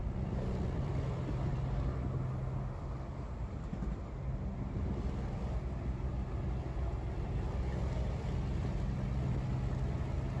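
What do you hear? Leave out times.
Semi truck running, heard from inside the cab.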